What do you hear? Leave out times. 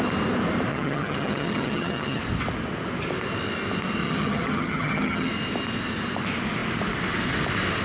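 City street ambience: traffic on the road beside the sidewalk, with faint voices and light regular footstep clicks.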